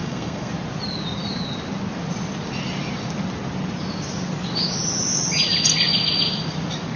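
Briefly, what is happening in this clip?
Birds chirping.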